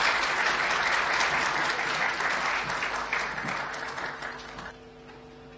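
Audience applauding, the clapping thinning and dying away about four and a half seconds in.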